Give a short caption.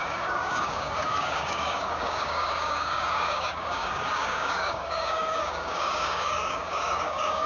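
Large flock of laying hens clucking and calling all at once, a steady, dense din of overlapping calls.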